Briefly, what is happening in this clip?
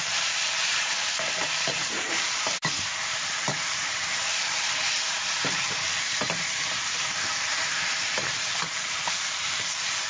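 Meat sizzling and frying in a black metal wok, a steady hiss throughout.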